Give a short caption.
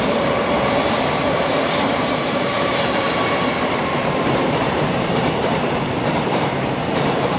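Electric freight train of container wagons passing at close range: a steady rumble with the clatter of wheels over rail joints.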